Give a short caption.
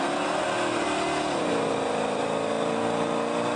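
1960s Ford Mustang's engine revving through a burnout, the rear tyres spinning.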